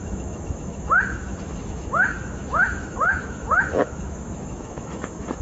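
An unidentified night animal calling: six short, upward-sweeping notes, the later ones coming faster and closer together. A sharp click follows just after the last call.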